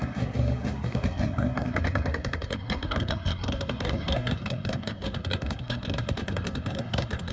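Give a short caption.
1958 DKW 3=6's 900 cc three-cylinder two-stroke engine idling at about 1200 rpm when warm, heard at the twin tailpipes.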